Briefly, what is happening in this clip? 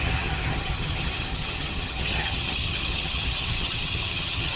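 Mondial 150KT motorcycle's 150 cc engine running as the bike rides along, with steady wind and road noise.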